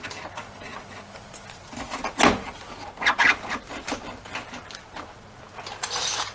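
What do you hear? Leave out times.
Hands working the wire-feed drive and gun-cable connector of a Hobart MIG welder: scattered clicks and knocks of metal and plastic parts being handled.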